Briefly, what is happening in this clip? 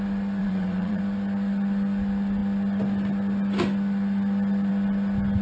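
An electric motor hums steadily at one constant pitch.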